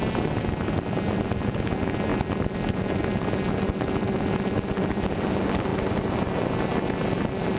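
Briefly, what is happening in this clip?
DJI Phantom 2 quadcopter's four electric motors and propellers running in flight, a steady buzzing whine over rushing hiss, heard close up from the camera mounted on the drone.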